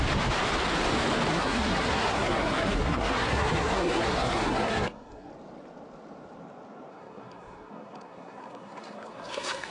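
Rushing whitewater, loud and even. About five seconds in it drops off abruptly to a much quieter flow of water, with a brief louder noise near the end.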